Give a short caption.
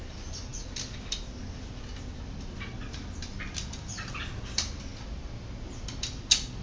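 Ticking of a bicycle's loud-clicking "jangkrik" freehub as its pawls ratchet while the hub is turned by hand. Scattered sharper metal clicks and clinks come with it.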